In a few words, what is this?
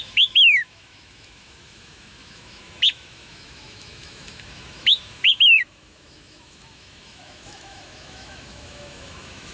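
bulbul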